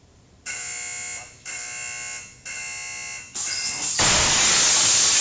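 Pneumatic missile-impact test cannon sounding three warning beeps, each about a second long. It then fires with a loud rush of compressed air lasting about a second and a half.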